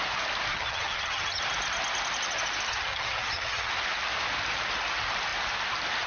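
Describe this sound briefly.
A steady, even hiss like heavy rain falling, unchanged throughout after starting abruptly.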